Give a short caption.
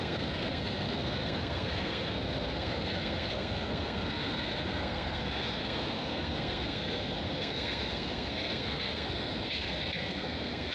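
Freight train cars rolling across a steel girder bridge: a steady, loud rumble and clickety-clack of wheels on the rails.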